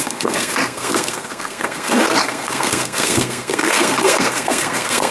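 Zipper on a nylon tactical sling bag being pulled open in several short pulls, with rustling of the bag's fabric.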